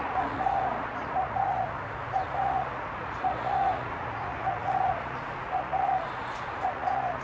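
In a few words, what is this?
dove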